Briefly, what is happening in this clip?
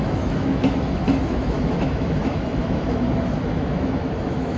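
Double-deck regional train rolling slowly over the yard tracks, wheels clicking now and then over rail joints and points, over a steady low hum.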